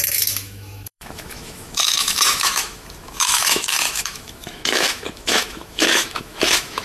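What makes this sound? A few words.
comb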